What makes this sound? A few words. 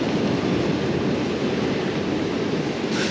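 sea waves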